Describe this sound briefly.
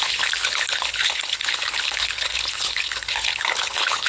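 Whole marinated quails deep-frying in hot oil in a steel wok: a steady, dense sizzle full of small crackles and pops.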